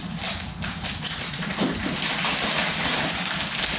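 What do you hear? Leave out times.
Plastic packaging crinkling and rustling as bagged light-kit parts are handled in a soft carrying case.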